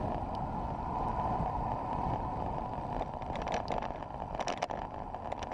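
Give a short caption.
Wind rushing over the microphone of a bike-mounted camera, with tyre and road rumble, as a road bike rides at speed.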